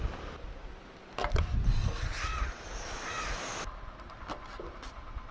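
Kitchen knife tapping a wooden cutting board as it slices through stacked pappadam, a few sharp clicks, with a heavier low thump about a second in. A steady hum of distant traffic runs underneath.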